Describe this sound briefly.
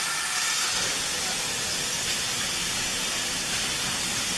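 A steam locomotive hissing steam steadily, growing a little louder.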